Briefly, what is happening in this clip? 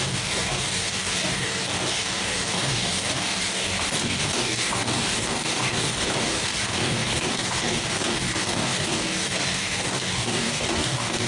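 Vibratory parts feeder running: a steady low electromagnetic hum under a constant hiss, with small plastic parts rattling and clicking along the feed track.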